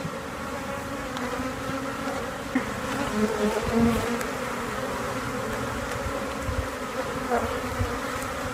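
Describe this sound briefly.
Steady hum of a honeybee colony from an opened hive while brood frames are lifted out and inspected.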